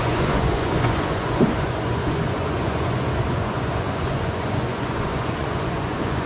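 Steady rushing of river rapids, a continuous even roar of moving water.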